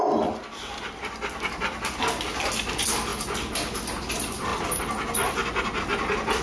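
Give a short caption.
Several dogs panting rapidly, with claws clicking on a tile floor as they move about.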